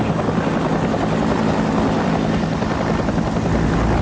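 Several Bell UH-1 Huey helicopters flying low, their rotors beating in a rapid, even chop.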